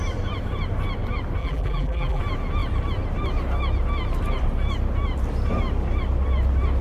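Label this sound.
bird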